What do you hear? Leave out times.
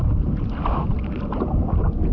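Canoe being paddled.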